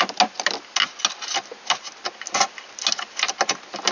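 Irregular sharp clicks and small metallic clinks, more than a dozen: a steel hemostat being worked at a screw to grab and pull off a strip of electrical tape.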